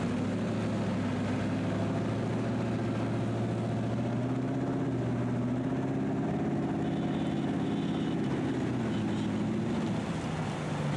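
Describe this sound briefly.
Lifted off-road mud truck engines revving as the trucks wade through deep floodwater.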